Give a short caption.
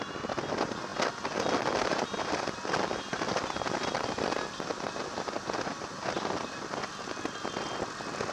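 Wind and road noise rushing over the microphone of a camera on a moving motorcycle at road speed: a dense, uneven crackling rush with no clear engine note.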